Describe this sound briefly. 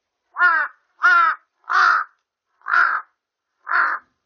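Large-billed crow cawing over and over.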